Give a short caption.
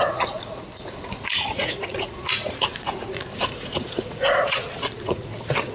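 Close-up eating sounds of mutton curry and rice eaten by hand: chewing, lip smacks and wet mouth clicks, with sharper clicks now and then.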